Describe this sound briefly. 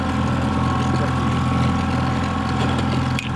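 Boat's outboard motor running steadily at trolling speed.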